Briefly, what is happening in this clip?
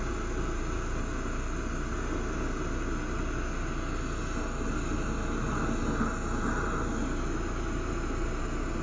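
Lampworking torch flame burning with a steady rushing noise that does not change.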